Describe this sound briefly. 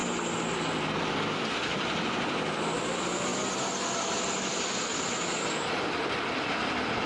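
JCB backhoe loader's diesel engine running under load.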